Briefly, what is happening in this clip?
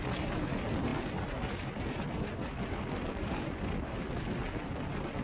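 A car being driven, with steady road and wind noise as a deep, even rumble and no clear engine note.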